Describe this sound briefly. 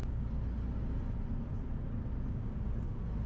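City bus engine and drivetrain running steadily, heard from inside the cabin at the back seat, with a constant low drone and hum.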